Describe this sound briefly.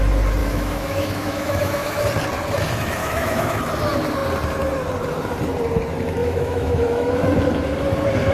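Tri-ang Blue Pullman model train running round its track.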